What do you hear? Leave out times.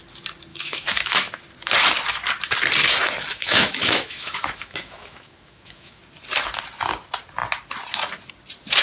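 Thin dictionary pages being torn out of the binding by hand, in irregular short rips and paper rustling, leaving jagged edges.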